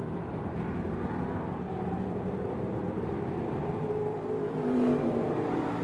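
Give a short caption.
Several IMCA dirt-track stock cars' V8 engines racing around the oval, their pitch rising and falling as they go through the turns.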